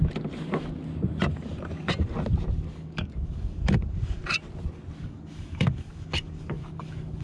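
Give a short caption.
Small rowboat on choppy water: water slapping and lapping against the hull under a low rumble, with many irregular sharp knocks and clunks of gear and oars against the boat.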